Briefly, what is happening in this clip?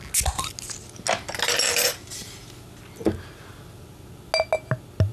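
A glass beer bottle being opened, with sharp clicks as the cap is prised off.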